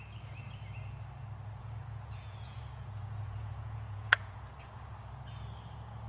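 A single sharp pop from a .22 Diana Stormrider pre-charged pneumatic air rifle being fired, about two-thirds of the way in. A few faint high chirping calls come near the start.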